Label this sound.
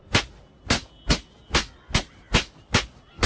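knocking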